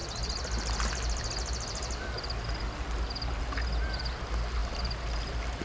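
Outdoor ambience: a steady low rumble of wind on the microphone, with faint high chirps repeating about twice a second and a rapid high trill near the start and again near the end.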